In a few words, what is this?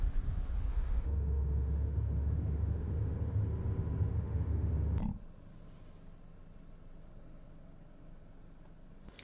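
rumble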